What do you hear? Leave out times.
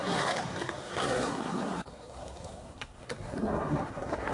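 Skateboard wheels rolling over concrete and asphalt, with sharp clacks of the board popping and landing, across several separate clips.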